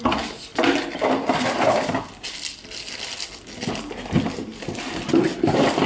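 Packaging being handled: clear plastic bags crinkling and cardboard flaps rustling and scraping as small ring-light parts are taken out of the box, in uneven bouts of rustling with sharper clicks and taps.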